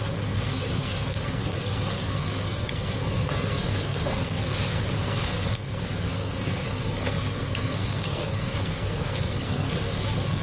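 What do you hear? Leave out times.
Sliced onions, curry leaves and chillies sizzling in oil in a clay pot while a spatula stirs them, with a steady low hum underneath.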